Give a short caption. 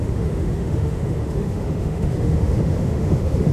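Many small motors inside rows of sealed cardboard boxes, each box knocking and rattling from within, merging into a dense, even low rattle like heavy rain on cardboard.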